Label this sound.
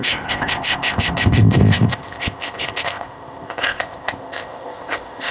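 ratchet wrench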